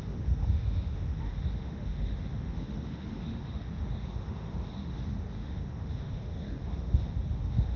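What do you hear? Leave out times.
Evening outdoor ambience: insects chirring steadily at a high pitch, over a louder, uneven low rumble.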